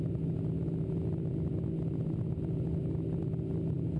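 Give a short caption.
Boeing 747-400's General Electric CF6-80C2 turbofan engines running in flight, heard inside the cabin at a window over the left wing: a loud, even drone with a steady low hum.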